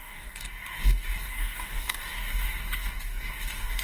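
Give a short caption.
Mountain bike descending a rough dirt singletrack: tyres rolling over dirt, roots and leaves, with frequent sharp knocks from bumps and a low, uneven rumble that rises and falls with the riding.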